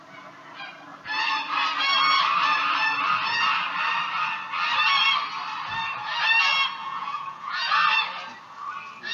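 A flock of birds calling, many honking calls overlapping at once. They start about one and a half seconds in, come in several loud waves, and die away near the end.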